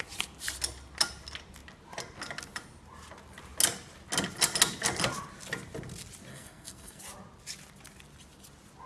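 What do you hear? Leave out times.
Irregular metal clinks and short scraping flurries as a steel chisel is worked against the remains of the old centre support bearing on a Land Rover Discovery 3 propeller shaft held in a vise, with a few sharper clicks among them.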